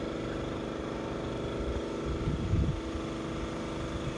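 A nearby engine idling steadily with an even hum, with a few low rumbles about two and a half seconds in.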